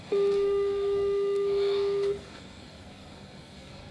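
Smartphone video call's ringback tone: a single steady beep about two seconds long, heard through the phone's speaker while the outgoing call rings and has not yet been answered.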